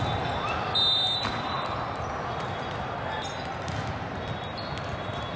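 Echoing din of a volleyball game in a large hall: the ball being struck and bouncing, and players' shoes squeaking on the court, over a background of many voices. A short, high squeak and a sharp hit come about a second in.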